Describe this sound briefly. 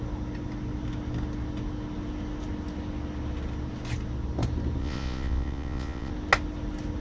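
Scattered light clicks and taps as a laptop power adapter's plastic case and small hand tools are handled and set down on a workbench.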